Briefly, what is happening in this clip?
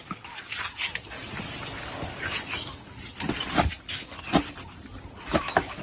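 Large knife cutting through a roasted pig's meat and joints as it is deboned, with irregular sharp crackles and knocks.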